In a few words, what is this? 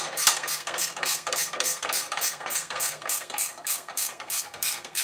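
ratchet wrench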